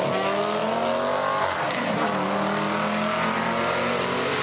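Drag-strip launch of a turbocharged LS-VTEC Honda Civic hatchback and the car in the next lane, accelerating hard from the line. The engine note climbs, drops at a gear change about two seconds in, then climbs again as they pull away down the strip.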